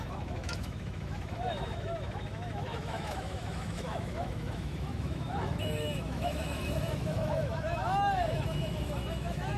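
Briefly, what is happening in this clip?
Street crowd shouting and talking over steady traffic noise.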